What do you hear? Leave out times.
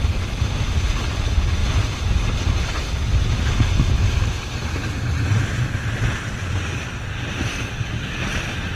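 Boat running at speed.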